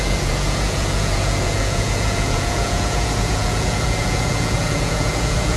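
Steady low mechanical rumble and hum, with faint steady high tones above it and no sudden sounds.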